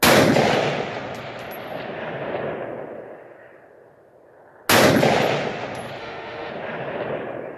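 Two AR-15 rifle shots about four and a half seconds apart, each a sharp crack followed by a long echo that rolls back from the surrounding hills and dies away over a few seconds.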